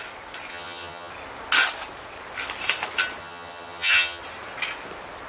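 A shovel scraping and scooping into dirt beside a wheelbarrow: about five short, sharp scrapes, the loudest about two and about four seconds in, over faint outdoor background.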